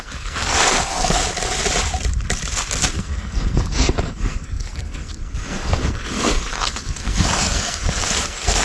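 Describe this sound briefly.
Hand-held berry-picking scoop with metal tines combing through bilberry shrubs, making repeated, irregular rustling and brushing strokes of leaves and twigs.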